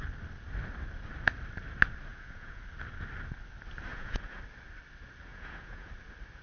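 Wind buffeting an action camera's microphone: a steady low rumble. A few sharp clicks come through it, two close together about one and a half seconds in and another just past four seconds. The rumble eases off over the last couple of seconds.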